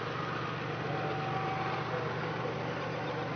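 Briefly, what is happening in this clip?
Tail end of a long intermodal freight train rolling away round a curve, its rear remote locomotive, a CP ES44AC, passing last: a steady noise of wheels on rail.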